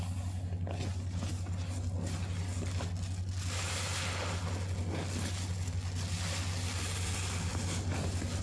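A sponge soaked in pine cleaner and dish soap being squeezed by hand, giving several wet, hissing squeezes of foam; the longest and loudest comes about halfway through. A steady low hum runs underneath.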